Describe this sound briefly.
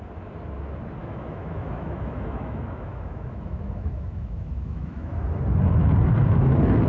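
Eurofighter Typhoon's twin Eurojet EJ200 turbofan engines.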